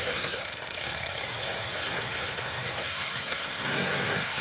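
Two-stroke dirt bike engine running and revving, its pitch held steady for a couple of seconds, then blipped up and down near the end.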